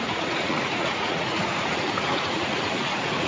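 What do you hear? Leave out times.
Steady rush of a small cascade of water over rocks close to the microphone.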